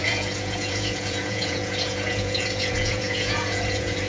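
Water pouring and splashing steadily into a fish tank, over the steady hum of a tank pump.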